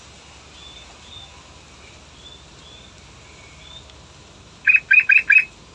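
Yellow-vented bulbul calling: a few faint, short high whistled notes, then four loud, quick chirps in a rapid run a little past four and a half seconds in.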